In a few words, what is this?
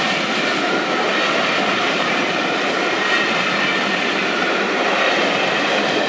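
steam train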